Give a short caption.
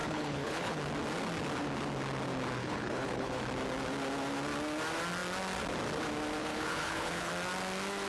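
Race car engine heard from inside the cockpit, pulling hard through the gears.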